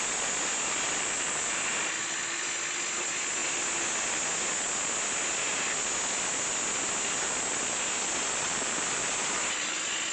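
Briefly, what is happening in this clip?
Electric angle grinder running at full speed, its disc cutting into the steel sill of a 1999 Renault Mégane coupé with a steady high whine, to cut out the damaged section of rocker panel.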